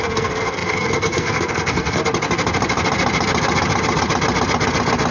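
Small boat engine of a motorised outrigger fishing boat (bangka) running steadily with a fast, even beat.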